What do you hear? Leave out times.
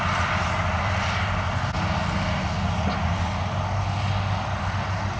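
Diesel engines of heavy dump trucks running steadily, a low rumble, while the raised tipper bodies unload soil.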